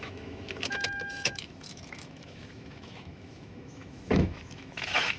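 Keys jangling at the ignition of a Daihatsu Terios, with a short steady beep about a second in. A little past four seconds in a car door shuts with a heavy thud, the loudest sound, followed by a brief scuffing noise near the end.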